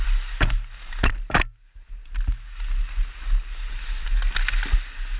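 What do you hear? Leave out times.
Hockey skates scraping and carving on rink ice, heard from a helmet-mounted microphone with wind rumble on it, with a number of sharp clicks from the hockey stick against the puck and ice.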